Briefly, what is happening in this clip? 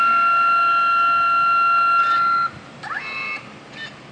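Kodak Mini Shot 3 Retro dye-sublimation photo printer running its laminating pass.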